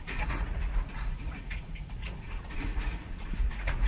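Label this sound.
dog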